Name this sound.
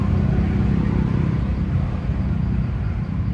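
background rumble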